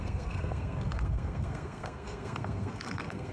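Footsteps on a paved path, with a few light clicks and a steady low rumble of wind on the microphone.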